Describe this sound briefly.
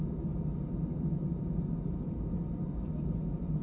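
Steady low hum and rumble of an Airbus A320's engines heard inside the cabin as the airliner taxis.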